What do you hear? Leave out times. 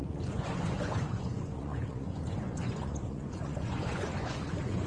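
Shoreline ambience at the water's edge: a steady low rumble, with a few faint splashes of small waves against the rocks.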